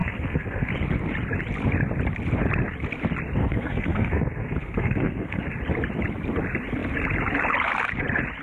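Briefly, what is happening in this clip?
Wind buffeting the microphone, mixed with choppy water slapping and rushing along a surfski's hull as it is paddled through rough water; a steady dense rush without pauses.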